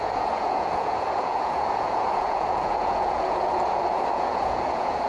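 River water rushing steadily over rocks in a fast mountain stream.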